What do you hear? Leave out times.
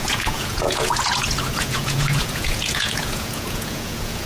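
Hands crushing and squeezing matarratón leaves in water in a metal pot: irregular splashes, drips and squelches of water.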